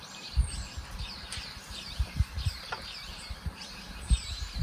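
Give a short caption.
Small birds chirping and singing, with wind buffeting the microphone in irregular low thuds.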